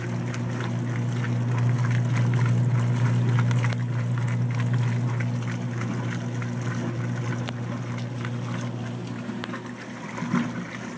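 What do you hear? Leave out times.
Top-loading washing machines filling with water as they agitate: first a steady motor hum under pouring water.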